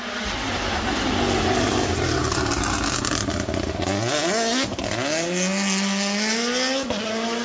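A WRC Rally1 car's turbocharged engine approaches and brakes into a tarmac hairpin, with a run of sharp cracks and pops from the exhaust. It then accelerates hard out of the corner, the revs rising steeply through two quick upshifts, before the sound cuts off abruptly.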